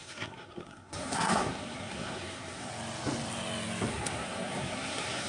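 An engine running steadily at one speed, with a brief louder rush about a second in.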